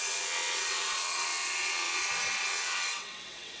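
Sima HandSafe bench saw's circular blade cutting through a small block of wood: a loud, steady rasping cut that stops sharply about three seconds in.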